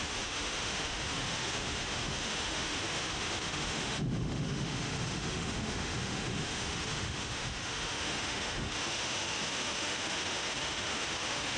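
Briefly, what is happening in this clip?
Thunderstorm downburst: a steady, loud rush of wind-driven torrential rain, with gusts buffeting the microphone in a low rumble.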